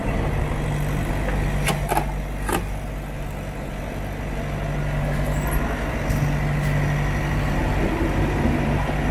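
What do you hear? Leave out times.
Semi-truck engine running with a steady low rumble while the truck drives slowly, heard from inside the cab.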